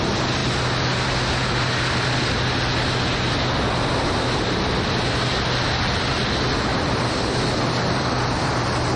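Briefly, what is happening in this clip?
Single-engine aerobatic monoplane's piston engine and propeller running at a steady, unchanging drone in flight, with a dense rush of air noise over the wing-mounted microphone.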